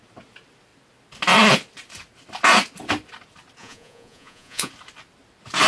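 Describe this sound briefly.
Handling noise from a CRKT Lake 111 lockback folding knife.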